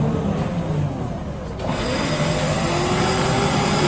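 Suzuki Jimny in deep mud, its engine running while an electric winch whines as it pulls on the cable. The sound changes abruptly about two seconds in.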